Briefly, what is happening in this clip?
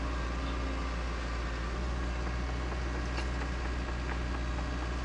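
Excavator's diesel engine running steadily under working load.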